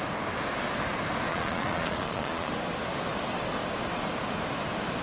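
Heavy ocean surf breaking over a rocky lava reef: a steady, unbroken rush of churning white water.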